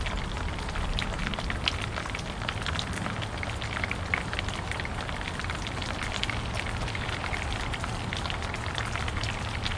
Muhlenberg College, West Chew Street, Allentown, PA, USA - Melting Snow
Snow melting off low lying frat house roof